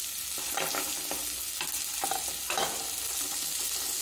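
Onions and tomatoes sizzling in oil in a steel kadai as a spoon stirs them, with a few sharp clinks of the spoon against the pan.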